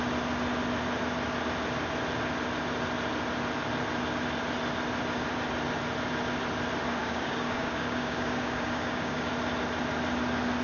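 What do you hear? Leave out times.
KiHa 25 diesel railcar standing with its diesel engine idling: a steady, unchanging hum with one constant tone.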